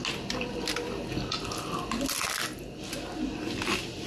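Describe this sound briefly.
Close-up eating sounds of a crunchy corn taco: chewing with scattered crackles.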